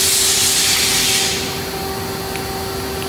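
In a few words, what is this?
metal clinks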